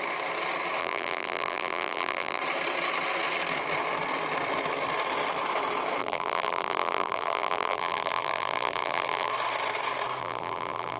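Electric countertop blender motor running steadily, blending apricots, plums, water and ice cubes into juice.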